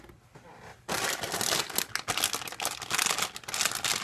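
Clear plastic bag crinkling and rustling as a bagged model-kit parts runner is picked up and handled, starting about a second in.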